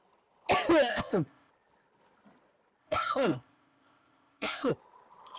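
A man's three short cries, each sliding down in pitch, over a faint trickle of river water.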